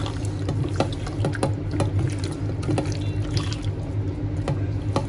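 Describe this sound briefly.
Raw chicken pieces being mixed by hand in a thick, wet spice marinade with cornflour: irregular wet squelches and small clicks, over a steady low hum.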